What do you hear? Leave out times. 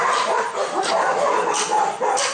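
Miniature dachshund puppy barking and yipping in short, sharp barks.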